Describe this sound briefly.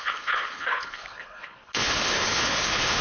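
A few short, sharp high sounds.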